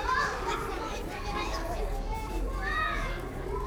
L'Hocaille, Ottignies-Louvain-la-Neuve, Belgique - Going to the swimming pool
A second group of children is arriving in the street and they walk to the swimming pool.